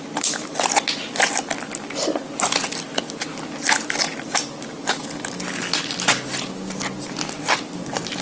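Blue slime with clay being kneaded in, squeezed and folded by hand, giving irregular sticky clicks and crackling pops.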